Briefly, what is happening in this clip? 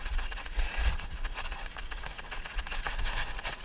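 Mountain bike rolling over a gravel track, heard from the bike itself: tyres crunching on the loose surface and the bike rattling over bumps.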